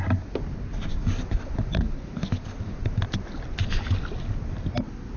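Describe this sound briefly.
Scattered, irregular knocks and clicks on a fiberglass bass boat, over a low steady rumble.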